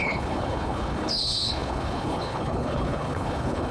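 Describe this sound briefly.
Senegal parrot calling.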